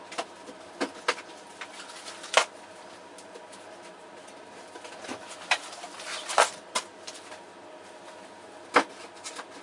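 Cardboard pencil boxes being set down and stacked on one another: about eight scattered light knocks and taps over a faint steady hum.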